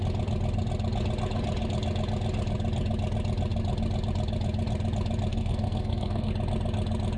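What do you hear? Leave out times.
Twin-turbo big-block Chevy V8 in a C10 drag truck idling steadily.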